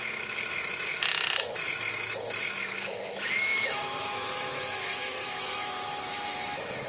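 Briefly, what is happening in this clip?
Electric motors and gearing of a remote-control excavator whining steadily, with four short, louder whirs as the machine works.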